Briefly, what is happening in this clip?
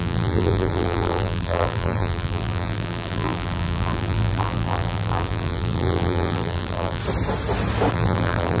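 Coin-operated car-wash pressure washer spraying water onto a van's bodywork: a steady hiss of spray whose loudness shifts as the jet moves over the panels, over a low hum that cuts out and comes back several times.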